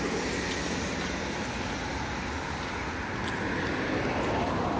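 A vehicle driving past on a street, its sound swelling about three and a half seconds in and fading again, over a steady low rumble.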